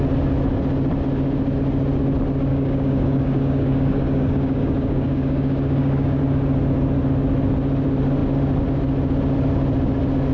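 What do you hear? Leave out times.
Inboard ski boat engine running at a steady towing speed, a constant drone with the rush of the wake and spray behind the hull.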